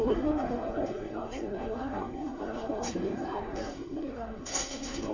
Hochfelden, Schweiz - restaurant frohsinn
restaurant frohsinn, stadlerstr. 2, 8182 hochfelden
Hochfelden, Switzerland, 1 April 2015, 19:29